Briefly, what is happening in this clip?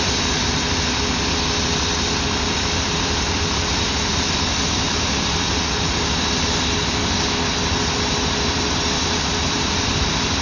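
Fire hose streaming water onto a garbage truck fire under pump pressure: a steady, loud rushing noise with constant whines over it, unchanged throughout.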